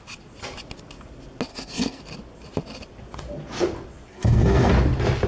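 Handling noise close to the microphone: quiet rubbing with a few sharp clicks, then a louder rustle with a low rumble about four seconds in.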